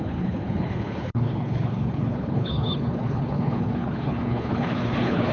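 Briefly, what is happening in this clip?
Roadside motor traffic: a steady engine hum.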